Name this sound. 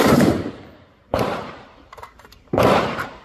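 rifle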